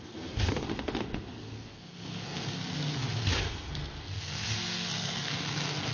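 Fireworks: a few crackling bursts at first, then a single sharp bang near the middle. After that comes a steady hissing rush as a volley of comets climbs.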